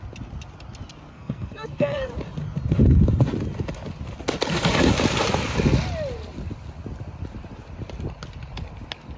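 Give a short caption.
A horse cantering on a sand arena surface.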